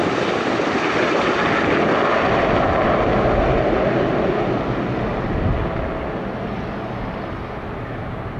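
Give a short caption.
Westland Sea King HAS.5 helicopter in flight, its twin Gnome turboshafts and main rotor loud as it passes close.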